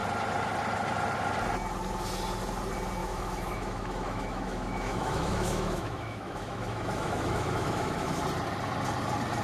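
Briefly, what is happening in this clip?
Heavy diesel bus engines running as buses move off, the engine note rising and falling as they accelerate.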